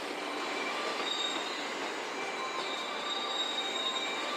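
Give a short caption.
285 series sleeper electric train rolling slowly along the platform as it pulls in to stop, a steady rumble broken by repeated short high-pitched squeals.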